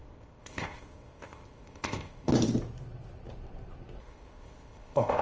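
Four short scrapes and rustles of cardboard and cards being handled as a small trading-card box is opened and its stack of cards taken out. The loudest comes near the end.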